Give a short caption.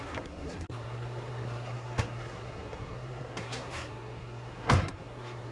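Delivery truck engine running steadily, with several sharp knocks and clatters over it.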